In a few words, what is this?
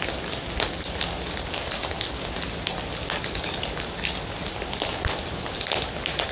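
ambience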